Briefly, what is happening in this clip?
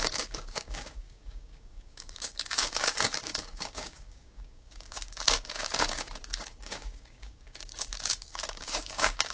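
Trading-card packs being torn open and their wrappers crinkled by hand, in irregular bursts of tearing and crackling with short quiet gaps between.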